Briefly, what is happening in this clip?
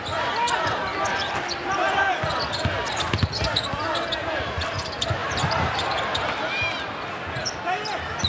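A basketball being dribbled on a hardwood court, short knocks heard through the steady chatter of an arena crowd.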